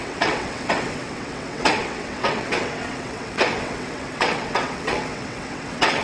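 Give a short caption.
Metal hammering.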